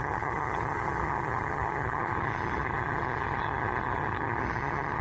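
Tecsun PL-990x shortwave receiver in upper sideband mode, playing a steady band of static hiss through its speaker with a faint steady whistle in it, while it sits tuned to the weather fax frequency between broadcasts.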